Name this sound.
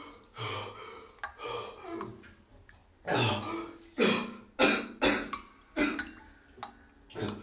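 human voice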